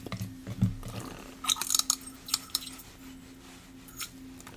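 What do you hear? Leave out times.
Plastic wash bottle squirting water to rinse solid sodium hydroxide out of a glass beaker into a plastic bottle: soft trickling with scattered light clinks of the glass, over a steady low hum.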